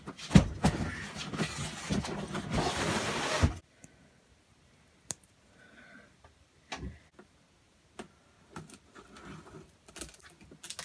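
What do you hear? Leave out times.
A cardboard box being handled and opened: bursts of scraping and rustling with sharp clicks.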